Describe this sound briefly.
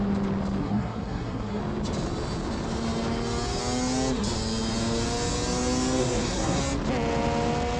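Yamaha Banshee 350's twin-cylinder two-stroke engine running under way at a steady pitch.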